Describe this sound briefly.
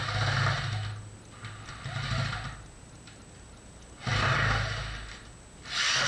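A power tool run in six short bursts with gaps between them.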